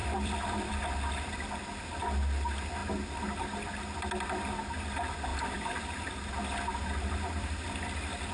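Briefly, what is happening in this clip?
Pearson Triton sailboat under way.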